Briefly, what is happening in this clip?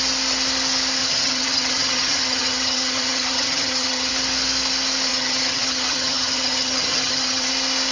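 Handheld electric whisk with a coil head running steadily in a steel bowl of lotion mixture, whipping it to thicken: an unbroken motor hum at one pitch with a hiss over it.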